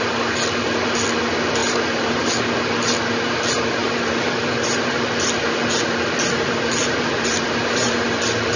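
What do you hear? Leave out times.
Small 3/8-inch hand ratchet clicking as it backs out a small, easily broken bolt threaded into the engine's lower case.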